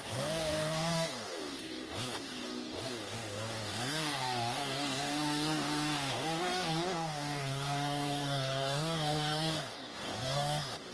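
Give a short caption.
Two-stroke chainsaw cutting into a western red cedar log, its engine pitch sagging under load and climbing back again and again as the bar bites and clears. A few brief dips in level.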